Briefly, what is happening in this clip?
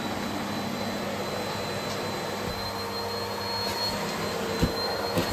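Bosch bagless canister vacuum cleaner running with a steady whine.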